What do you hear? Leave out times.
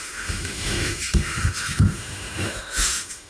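Bone folder rubbed along the fold of a folded piece of cardstock to burnish the crease: a scraping, hissing rub of the tool on paper. A few soft taps of tool and hands on the table.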